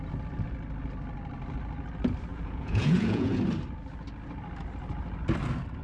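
Boat engine idling steadily, with a louder, rough burst of noise about two and a half seconds in and a couple of sharp knocks, one before the burst and one near the end.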